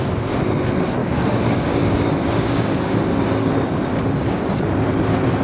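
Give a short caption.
Wind buffeting the microphone of a moving motorcycle, with the motorcycle's engine running steadily underneath.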